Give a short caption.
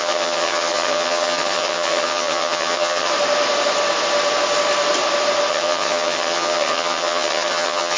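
Electric welding arc running continuously: a steady hiss with a constant high hum, and a few faint clicks.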